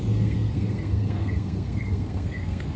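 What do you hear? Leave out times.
Merseyrail electric multiple unit running past the platform with a steady low rumble.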